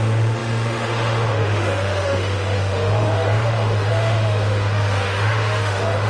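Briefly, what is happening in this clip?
Volvo FH race truck's tuned diesel engine running flat out under heavy load as it drags the weight-transfer sled.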